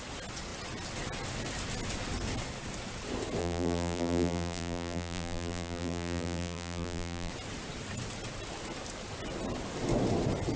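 Steady rain falling, with two low rolls of thunder, one about three and a half seconds in and another near the end.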